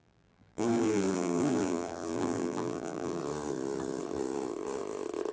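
A person blowing one long, loud raspberry, lips buzzing for about five seconds. It starts suddenly about half a second in and cuts off just before the end.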